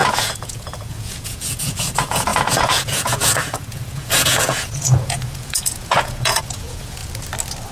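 Kitchen utensils being handled: irregular scraping and rubbing with sharp clicks and light knocks of a knife and dishes, as fruit and spices are prepared for mulled cider. The sounds thin out near the end.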